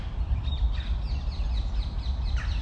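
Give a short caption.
Birds calling repeatedly, among them crows cawing, over a low steady rumble.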